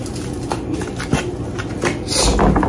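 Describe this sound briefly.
Food packaging being handled during kitchen prep.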